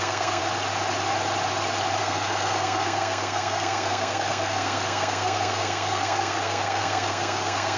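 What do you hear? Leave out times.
Siemens Siwamat 285 front-loading washing machine hums steadily as its drum turns.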